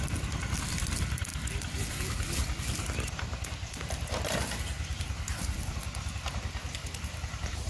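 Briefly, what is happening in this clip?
Small open wood fire of dry twigs and branches burning, with irregular sharp crackles and pops over a steady low rumble.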